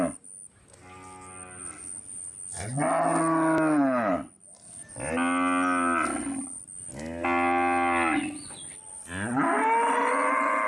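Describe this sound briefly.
A cow mooing repeatedly.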